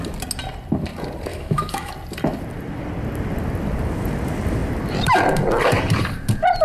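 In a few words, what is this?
wolf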